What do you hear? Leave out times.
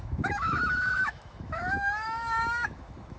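Backyard hens calling.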